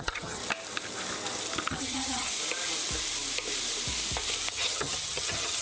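Diced pancetta sizzling in hot oil in a stainless steel frying pan as more is tipped in and stirred with a wooden spoon; the sizzle grows louder about one and a half seconds in, with clicks and knocks of the spoon and meat against the pan.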